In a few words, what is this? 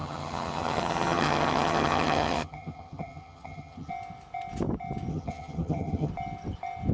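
crossing bell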